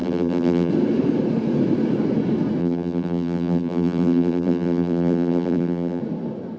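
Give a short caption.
Electric locomotive-hauled Frecciabianca train passing at speed.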